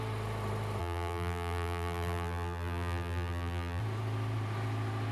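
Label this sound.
motorcycle engine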